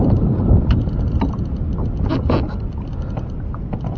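Clicks and light knocks from fishing gear and kayak while a large bass is fought on a baitcasting reel, with a fine rapid ticking under the scattered louder clicks.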